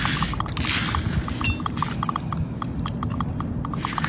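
Heavy glass ashtrays being handled and swapped on a leather surface. Two short brushing rustles come in the first second, then faint, irregular light ticks.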